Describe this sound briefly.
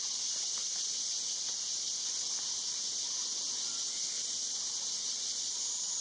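Dense insect chorus, a steady high-pitched drone.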